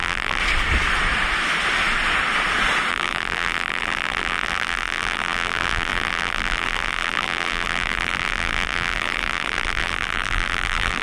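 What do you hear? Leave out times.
Rushing whitewater of a river weir's wave, heard close from a kayak surfing in it, steady throughout with a low rumble underneath.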